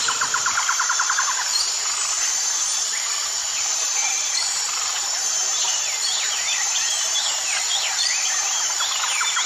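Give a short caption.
Birds singing and chirping over a steady high chirring of insects.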